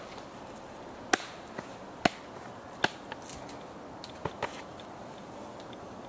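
Several sharp clicks and knocks, scattered irregularly and the loudest in the first half, over a steady background hiss.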